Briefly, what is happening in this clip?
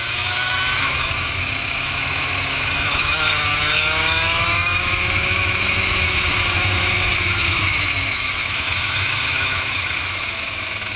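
Two-stroke ROK kart engine heard from the driver's seat, revving up along the straights and falling off into the corners, its pitch climbing and dropping several times over a steady hiss.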